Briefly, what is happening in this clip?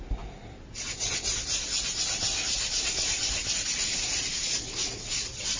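Foam ink-blending tool rubbed over a plastic stencil on paper, a steady scratchy rubbing that is quite noisy.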